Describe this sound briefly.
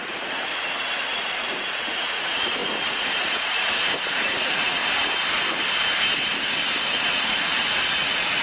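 Four-engined Boeing 707 jet airliner landing and rolling out.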